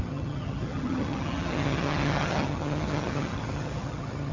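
A car driving past on the road, engine and tyre noise swelling to a peak about halfway and then fading.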